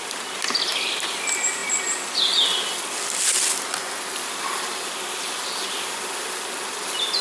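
Honeybees buzzing around an opened hive, a steady hum, with a few light clicks and a brief rustle about three and a half seconds in.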